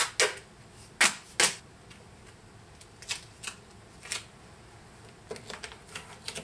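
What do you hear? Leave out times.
Aluminium foil crinkling as it is pressed and smoothed over a microwave door by hand, with scattered clicks and taps of handling.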